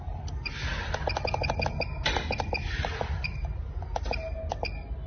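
Buttons being pressed on a Smarttool 2 handheld diagnostic scan tool: a quick run of clicks, then a few single clicks, with brief rustling as it is handled.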